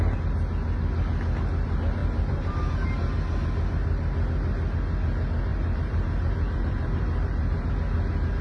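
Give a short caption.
Loud, steady low rumble of a running engine.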